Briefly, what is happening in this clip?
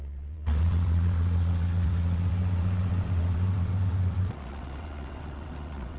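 A WWII German armoured vehicle's engine running with a deep, steady drone.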